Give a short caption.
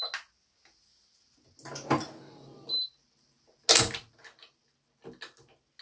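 Badminton racket being strung on a stringing machine.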